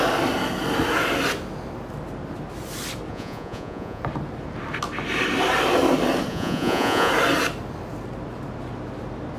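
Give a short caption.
Handmade wooden moving fillister plane cutting a rebate.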